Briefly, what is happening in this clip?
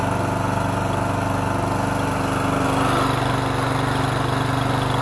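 A 12 hp Briggs & Stratton engine on a homemade surface-drive mud motor, running steadily under way.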